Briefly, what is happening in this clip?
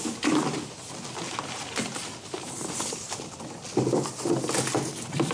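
Ring binders and cardboard archive boxes being handled.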